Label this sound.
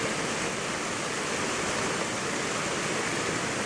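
waterfall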